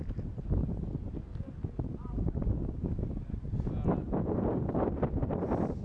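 Wind buffeting the camera microphone in a steady, gusting low rumble, with snatches of people talking in the background.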